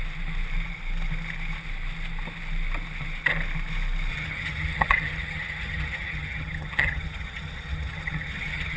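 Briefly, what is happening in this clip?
Steady rush of airflow over the microphone of a camera mounted on a hang glider in flight, with occasional sharp clicks.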